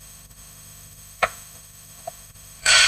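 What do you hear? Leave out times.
Hard polystone statue parts clicking and knocking together as pieces are handled and pegged into place: two light clicks.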